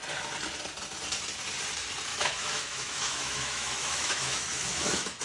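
Utility knife scraping and cutting through the packing tape and cardboard of a large carton, a steady scratchy rustling with a light knock about two seconds in.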